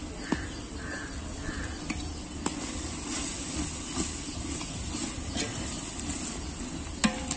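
Onions, green chillies and herbs sizzling in oil in a large metal pot as ginger-garlic paste is added and stirred in with a metal ladle, with occasional clicks of the ladle against the pot.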